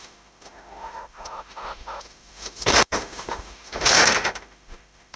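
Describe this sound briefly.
Laying hens clucking in short, scattered calls while they crowd a trough feeder, with runs of small clicks between them.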